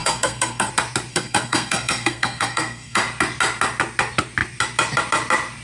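Quick run of sharp plastic clicks, about seven a second, as a vacuum cleaner's pleated filter and its orange perforated plastic cage are worked by hand. There is a brief pause about three seconds in, and the clicking stops shortly before the end.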